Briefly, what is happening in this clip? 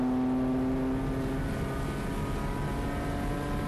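BMW E46 M3's 3.2-litre S54 inline-six at full throttle, heard from inside the cabin.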